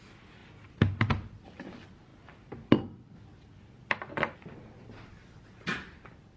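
A series of knocks and thunks, about five clusters, as a laptop and a metal water bottle are set down on a desk and an office chair is moved.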